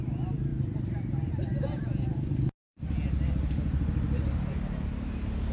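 A motorcycle engine idling steadily with a low, fluttering rumble, under voices talking in the background. The sound cuts out completely for a moment a little before the middle, then resumes.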